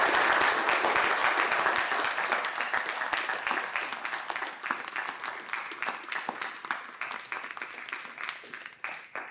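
Audience applauding: a dense wash of clapping at first that thins out to scattered single claps and dies away near the end.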